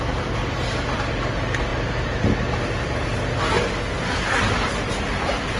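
Steady, loud machinery drone with a low hum from a running diesel generator set, with a brief knock about two seconds in.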